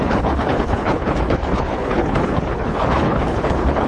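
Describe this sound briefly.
Wind buffeting the microphone of a camera on a dog rig moving fast over a rough grass trail, with the rig's frame rattling and jolting all the way through and a low rumble beneath.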